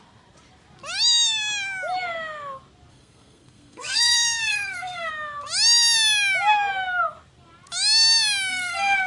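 Grey kitten meowing over and over: four long, high meows about two seconds apart, each rising and then falling away, after the tail end of one more. There is a sharp click near the start.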